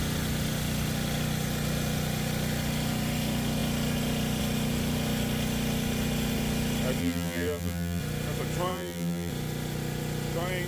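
Portable generator engine running steadily, a constant hum. It eases a little about two-thirds of the way through, with faint voices in the background near the end.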